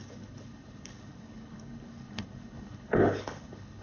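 One sharp knock about three seconds in, then a light click near the end, as a tarot deck is handled and knocked against a hard surface.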